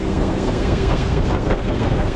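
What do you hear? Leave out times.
World Cat 295CC catamaran under way: the steady drone of its twin outboard engines under wind buffeting the microphone, with the rush of water along the hulls.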